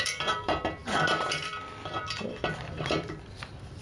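Metal parts clinking and knocking with short ringing as the upper aluminium crankcase half of a Honda CL160 engine is fitted down over the studs, dowel pins and transmission gears of the lower half. A string of irregular clinks, the loudest about a second in.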